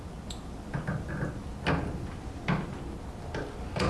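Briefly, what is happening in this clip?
Metal pliers clicking and tapping against the terminals and chassis of a microwave's high-voltage capacitor while they are used to short and discharge it: a handful of scattered sharp clicks.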